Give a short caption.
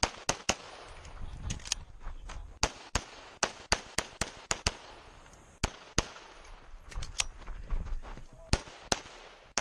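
Rapid pistol shots from a 1911 single-stack handgun, mostly fired in quick pairs with short pauses between strings as the shooter moves through a stage.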